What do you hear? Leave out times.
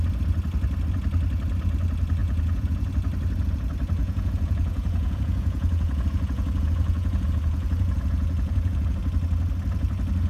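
Quad bike (ATV) engine idling with a steady low hum.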